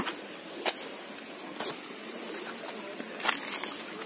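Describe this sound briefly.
Footsteps on loose stones and dry leaves.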